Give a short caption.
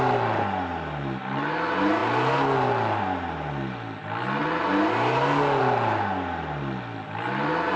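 Opel Vectra B's 2.0 DTI turbo-diesel engine idling steadily through a custom exhaust.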